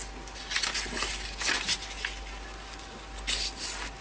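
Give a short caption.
Paper being folded and creased by hand: intermittent soft rustles and crinkles as a small strip of paper is worked.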